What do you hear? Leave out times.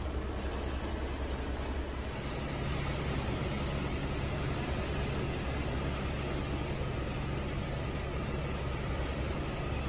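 Helicopter in flight, heard from inside the cabin: a loud, steady drone of the turbine and rotor with a constant low hum.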